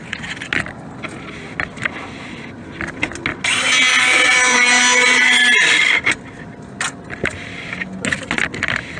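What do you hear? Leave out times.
Circular saw making two test cuts through a thin cabinet-skin panel.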